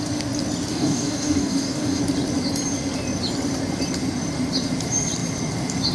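Outdoor ambience: a steady low hum under a noisy bed, with scattered brief high chirps.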